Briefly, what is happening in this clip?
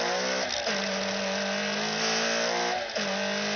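Toyota Starlet KP's 2.0-litre 3S-GE BEAMS four-cylinder engine on individual throttle bodies, driven hard on a sprint stage: it revs up and falls back again many times, pitch climbing through each gear and dropping at each shift or lift for a corner.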